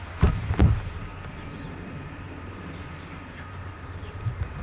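Two sharp knocks a little under half a second apart near the start, over a steady low hum.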